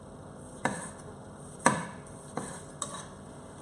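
Kitchen knife cutting tomatoes on a wooden chopping board: four separate knocks of the blade hitting the board at uneven intervals, the loudest about two seconds in.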